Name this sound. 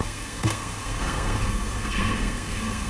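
keyboard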